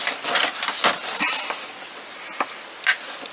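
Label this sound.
cardboard packaging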